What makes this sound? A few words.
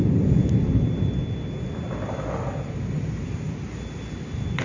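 rumble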